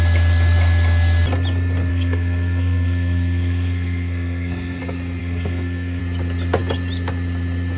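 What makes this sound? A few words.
incubator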